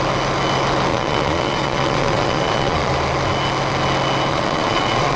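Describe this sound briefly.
Ship's diesel generator engines running in a marine engine room: a loud, steady low drone with a thin, constant high whine over it.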